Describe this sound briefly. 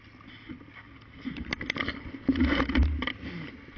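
Wind buffeting and handling rumble on a helmet-mounted camera's microphone. Three loud bouts of knocks and scuffs stand out.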